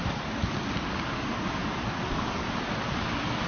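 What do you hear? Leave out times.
Steady rushing of a waterfall and stream in the rocky gorge below, a full, even hiss of falling water, with a few faint crunches of footsteps on a stony path.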